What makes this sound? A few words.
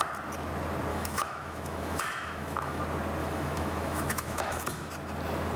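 knife chopping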